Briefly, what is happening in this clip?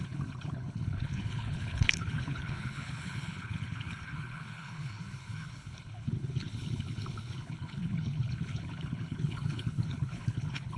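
Underwater sound of scuba breathing: the regulator and exhaled bubbles gurgling and rushing, swelling and fading in long surges.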